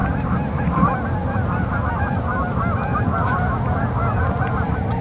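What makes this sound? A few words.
geese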